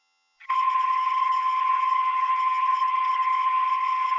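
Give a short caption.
Emergency Alert System tornado-warning tones.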